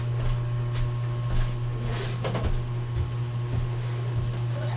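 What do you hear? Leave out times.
Screwdriver working screws in a metal desktop computer case.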